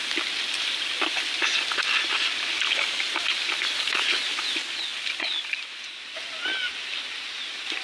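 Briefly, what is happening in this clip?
Close-up eating sounds: wet chewing and lip-smacking as rice and chicken are eaten by hand, heard as an irregular string of sharp clicks.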